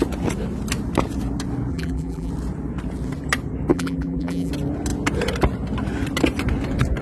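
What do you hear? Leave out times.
Gloved hands and boots scraping and knocking on limestone during a steep rock scramble.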